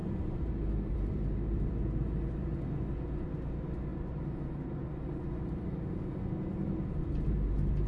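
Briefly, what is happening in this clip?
Mercedes-Benz O550 Integro bus's diesel engine running as the bus drives: a steady low rumble with the engine note rising and falling.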